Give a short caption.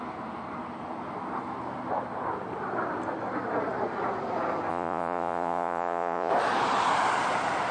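Jet aircraft flying display passes overhead.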